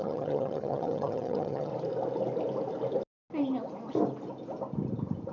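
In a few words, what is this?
dry ice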